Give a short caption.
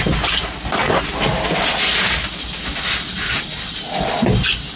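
Plastic jugs and mixing cups handled and set down while two-part flotation foam is poured and mixed: scattered knocks and clicks, with soft hissing sounds between them.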